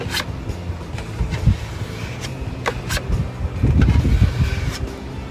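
Plastic spreader scraping body filler onto a painted boat hull: a few short scrapes and clicks, with a low rumble about three and a half seconds in.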